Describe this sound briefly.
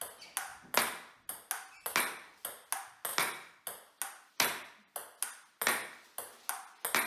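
Table tennis rally against a thin MDF rebound board: the ball clicks off the bat.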